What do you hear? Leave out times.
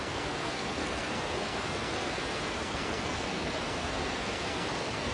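Mountain river water rushing steadily over rocks and falls: one dense, even wash of noise with no pauses.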